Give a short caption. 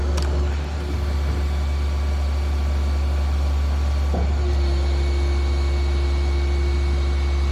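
Old Isuzu rear-loader garbage truck running at the kerb, its engine a steady low hum under a whine that cuts out and comes back as the rear lifter tips wheelie bins.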